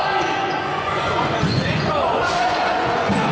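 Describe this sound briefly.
Indoor futsal play echoing in a sports hall: overlapping shouting voices from players and spectators, with scattered thuds of the ball being kicked and bouncing on the wooden court.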